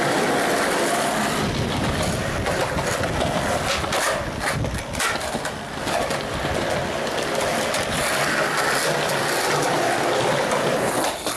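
Skateboard wheels rolling over concrete: a loud, steady rough rumble, with a few sharp clacks of the board about three and a half to four and a half seconds in.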